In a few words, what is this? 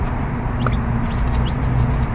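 chicken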